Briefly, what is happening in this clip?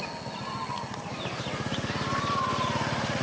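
Small motorcycle engine running at low speed.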